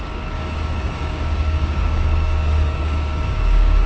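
A steady low rumble with several faint, constant high-pitched tones, swelling slightly near the end.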